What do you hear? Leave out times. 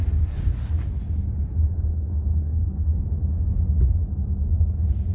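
Road and engine rumble inside a moving taxi's cabin, steady and low.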